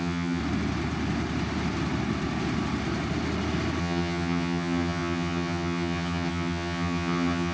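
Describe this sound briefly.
Heavy diesel construction machinery running steadily with a deep engine hum over broad mechanical noise.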